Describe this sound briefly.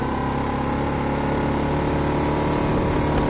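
ATV (quad) engine running steadily while riding a trail.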